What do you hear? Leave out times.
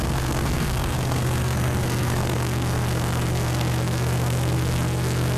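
1978 GMC pickup's engine running at a steady pace while driving, heard loud from inside the cab with road noise.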